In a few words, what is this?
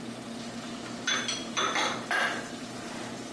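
bowl and pot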